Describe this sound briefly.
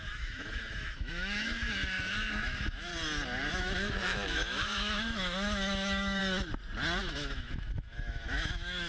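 Dirt bike engine revving, its pitch rising and falling again and again as the bike accelerates along the track.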